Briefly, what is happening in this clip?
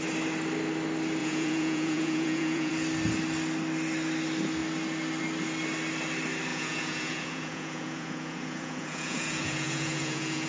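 Electric motors of a twin-shaft industrial mixer running steadily: a constant hum with a hiss over it, easing and swelling a few times.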